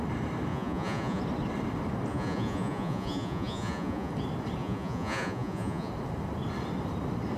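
Outdoor garden ambience: a steady low rumble with scattered short bird chirps, and a person's sharp breath about half a second in and again past the halfway point.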